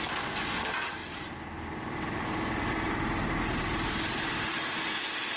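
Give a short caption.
Arc welding on a steel tube frame: a steady crackling hiss from the arc over a running engine.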